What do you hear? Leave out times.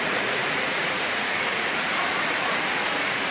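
Heavy rain pouring down onto flooded ground and standing water: a loud, steady rush.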